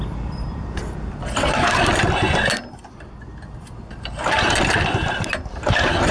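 A 7-horsepower lawn mower engine, converted to run on propane, being pull-started: three pulls of the recoil starter, each about a second of rope and engine cranking that stops sharply, without the engine catching.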